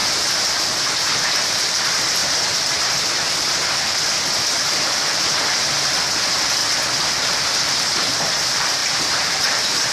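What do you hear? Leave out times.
Heavy rain mixed with hail pouring down, a steady dense hiss with a few faint ticks.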